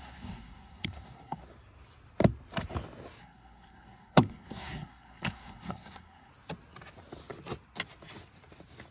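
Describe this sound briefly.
A stiff, rubbery TPE all-weather floor mat being laid into a pickup truck's footwell and shifted into place, with scattered knocks and scrapes. Sharp clicks come as it is snapped down onto the plastic floor anchors.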